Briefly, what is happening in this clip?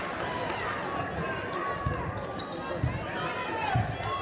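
Basketball dribbling on a hardwood gym floor, with irregular thumps through the play, under steady crowd chatter and shouting in a large gym.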